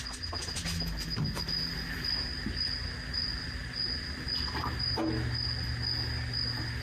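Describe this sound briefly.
Hydrolastic suspension service pump being worked by hand to adjust the ride height.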